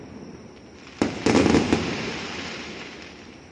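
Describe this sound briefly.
Aerial firework shells bursting: two sharp booms.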